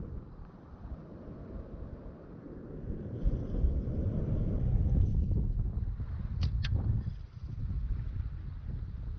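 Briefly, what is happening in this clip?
Wind buffeting the microphone.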